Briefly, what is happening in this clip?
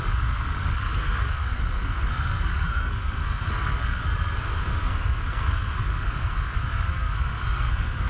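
Loud, steady wind rush buffeting a skydiver's camera microphone during the descent, heavy in the low rumble, with a faint wavering whistle above it.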